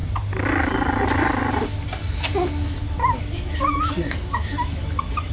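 Pomeranian–Yorkie cross puppies: a short puppy growl about half a second in, lasting just over a second, then a run of brief high whimpers and squeaks.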